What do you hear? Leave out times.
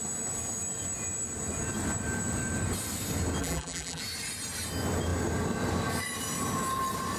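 Double-stack intermodal freight cars rolling past, a steady loud rumble and clatter of steel wheels on rail. High thin squealing tones from the wheels ride over it.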